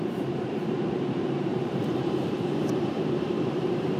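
Automatic car wash machinery heard from inside the car, a steady rushing noise with a constant hum underneath.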